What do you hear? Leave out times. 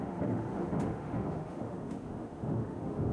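Thunder rumbling.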